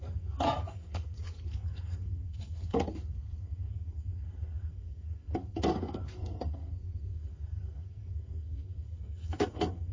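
Dishes and cookware knocking and clattering: a handful of sharp knocks spread out with pauses between them, over a steady low hum.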